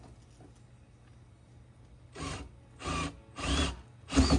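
Cordless drill boring through a plastic bung cap on a polyethylene rain barrel, run in four short bursts of about half a second each in the second half, pitch rising as the motor spins up.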